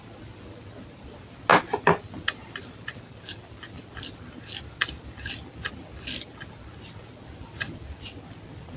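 Close-miked eating by hand: soft, irregular wet clicks of chewing and of fingers mixing rice into chicken curry gravy. Two sharp knocks about one and a half seconds in are the loudest sounds.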